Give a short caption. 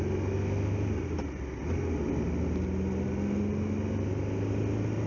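Triumph Tiger Explorer XRx's three-cylinder engine running under way, heard from the bike itself.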